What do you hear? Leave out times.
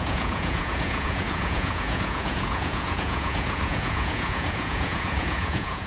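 A Tokaido Shinkansen N700-series train runs past at speed, a loud rush of wheel and air noise laced with rapid, even clicking.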